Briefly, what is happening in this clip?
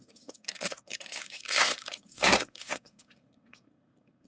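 Foil wrapper of a 2013 Bowman baseball card pack being torn open and crinkled. A few light clicks and rustles come first.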